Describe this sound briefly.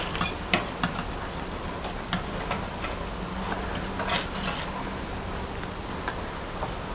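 A few faint, scattered clicks and light scrapes of thin wire being handled and twisted into a wire frame, over quiet room tone.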